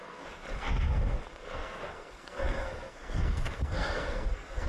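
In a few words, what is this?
breathing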